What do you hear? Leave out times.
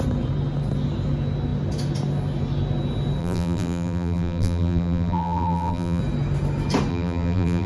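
Inside an Alstom Metropolis C830 metro car at a station stop: a steady low hum.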